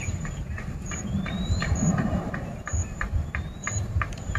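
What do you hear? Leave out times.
Small birds chirping outdoors.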